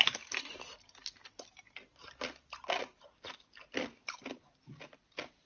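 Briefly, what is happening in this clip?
Close-up crunching and chewing as a hollow, brittle translucent ball is bitten through.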